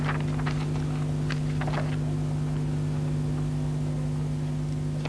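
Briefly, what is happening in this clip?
A steady electrical hum from the old broadcast sound, with a few faint brief noises.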